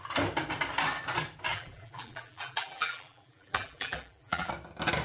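Kitchen utensils and cookware clattering: an irregular run of clinks, knocks and short scrapes of metal against pans and dishes.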